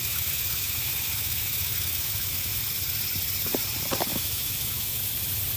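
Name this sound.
background noise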